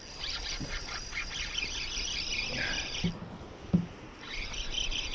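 Spinning reel being cranked to retrieve line: a high, rapidly ticking whir for about three seconds, then a pause with two dull knocks, then about another second of cranking.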